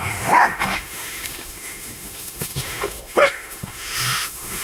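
Dalmatian puppies barking: two short, loud barks, about half a second in and again about three and a half seconds in.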